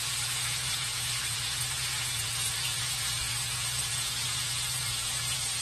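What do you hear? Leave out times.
Beef roast searing in a pan on a gas burner: a steady sizzle, with a low steady hum beneath.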